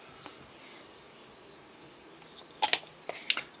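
Low room tone, then a handful of short, sharp clicks about three seconds in as hard resin and plastic model-kit parts are picked up and knocked against each other.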